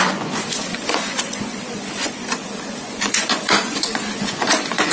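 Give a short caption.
Scattered sharp plastic clicks and taps as a toy RC car's battery pack and plug are handled and pressed into its battery compartment.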